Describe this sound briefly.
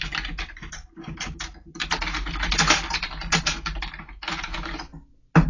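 Rapid typing on a computer keyboard in several runs with short pauses, ending in one sharper, louder click.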